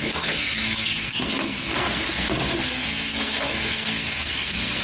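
Hot oil and blended seasonings sizzling steadily in a large pot as crab pieces are laid in, with several sharp knocks of crab shell against the pot in the first few seconds.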